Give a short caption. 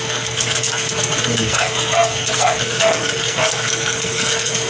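Wire whisk beating cream of mushroom powder into cold water in a ceramic bowl: a fast, continuous clicking rattle of the wires against the bowl. The powder is being dissolved in cold water so that it does not clump.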